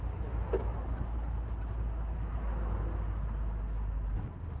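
Steady low rumble of a moving vehicle's engine and road noise, which drops off sharply about four and a half seconds in.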